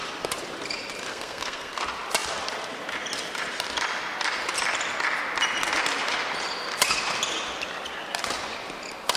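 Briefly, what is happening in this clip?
A badminton rally.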